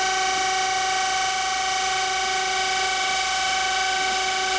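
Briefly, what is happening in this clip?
Surface grinder's spinning wheel whining steadily with a high grinding hiss, while a Makita cordless drill turns the part in a Harig Grind-all fixture for cylindrical grinding of the edge-finder diameter.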